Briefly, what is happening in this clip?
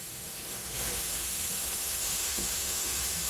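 Kitchen tap running into a stainless steel sink as vegetables are rinsed under the stream.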